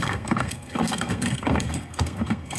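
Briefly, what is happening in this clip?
Steel pry bar levering a transmission sideways on its crossmember and new mount.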